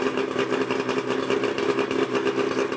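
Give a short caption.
A 1995 Johnson 50 HP two-stroke outboard motor running steadily.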